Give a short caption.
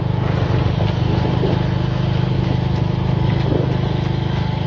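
A motor vehicle engine running steadily at low revs: a low, even hum with a fast pulse that holds unchanged throughout.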